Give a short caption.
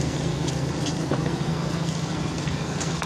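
A motor vehicle passes by.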